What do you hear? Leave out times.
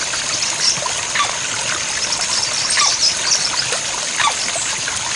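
Nature ambience.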